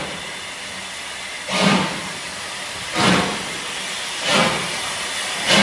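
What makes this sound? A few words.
freight train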